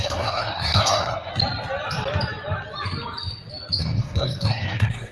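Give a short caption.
Basketball being dribbled on a hardwood gym floor, repeated thumps echoing in the hall, with sneakers squeaking and players and spectators calling out.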